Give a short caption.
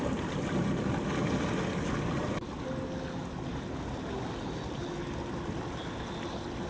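River rapids rushing over rocks: a steady rush of white water with a low rumble.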